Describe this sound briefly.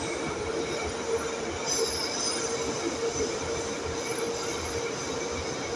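Metro train running, heard from inside the passenger car: a steady rumble with a constant hum.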